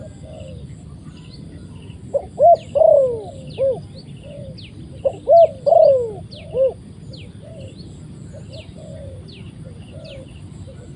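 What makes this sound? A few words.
dove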